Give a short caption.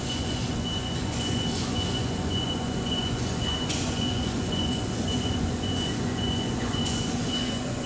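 Yung Hua SM6015 steel coil slitting line running, with a steady loud hiss and hum.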